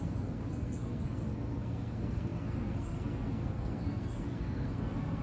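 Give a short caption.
Small songbirds twittering in the trees.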